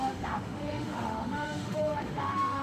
Chakkrawat, Samphan Thawong, Bangkok, Thailand - drone log 10/03/2013
Sanpeng Lane, streetnarket
(zoom h2, build in mic)